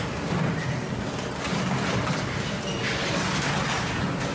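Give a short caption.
Caterpillar 226B skid-steer loader's diesel engine running hard while its grapple crushes a wooden rack, with repeated cracking and splintering of boards over a steady low engine drone.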